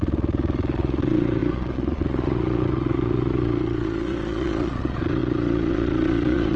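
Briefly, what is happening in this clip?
Off-road racing dirt bike engine heard on board, revving up and down as the throttle opens and closes.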